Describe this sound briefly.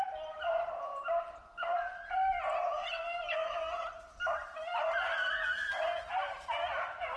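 A pack of rabbit hounds baying on a rabbit's trail, their drawn-out calls overlapping without a break: the dogs are running a hot scent line.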